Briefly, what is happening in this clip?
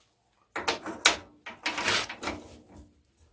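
Steel parts being handled on a milling machine vise.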